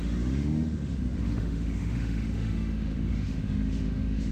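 Motorcycle engine revving: its pitch rises in the first second, then holds steady at raised revs.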